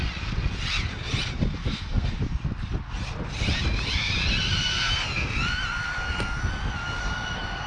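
Electric Hyper 10SC RC short-course truck on a 3S battery and 18-tooth pinion at full throttle: its motor whine rises about three and a half seconds in and then holds steady. Heavy wind rumble on the microphone runs underneath.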